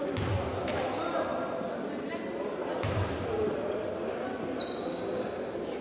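A basketball bounced twice on the hardwood gym floor, about two and a half seconds apart, as a player readies a free throw, with voices echoing around the hall. A brief high-pitched tone sounds near the end.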